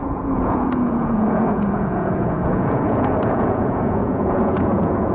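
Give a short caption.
Blue Angels F/A-18 Hornet jet passing.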